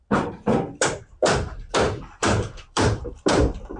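Hammer blows in a steady rhythm, about two a second, each a sharp loud knock: nailing on the roofing work of a building under renovation.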